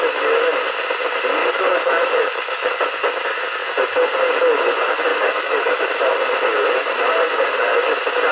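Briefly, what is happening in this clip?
Hiss and static from an Audioline CB radio's speaker as the channel knob is turned down through the channels.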